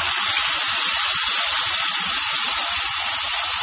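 Brick-pastry almond briouates deep-frying in hot oil in a wire frying basket: a steady, even sizzle.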